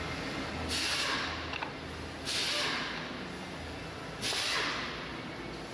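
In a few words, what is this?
plastic cap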